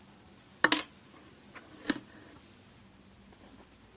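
Metal knitting needles clicking against each other as stitches are worked: a quick double click about a second in, another sharp click just after two seconds, and a few faint ticks between.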